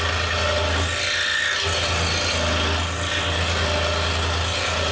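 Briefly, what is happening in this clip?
Delta scroll saw running with a steady low hum while its reciprocating blade rasps through a thin piece of scrap wood, cutting out a small test key.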